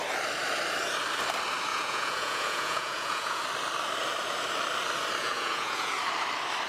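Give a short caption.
Propane torch flame burning with a steady rushing hiss while it heats copper pipe and fittings for soldering; the tone of the rush shifts slowly up and down.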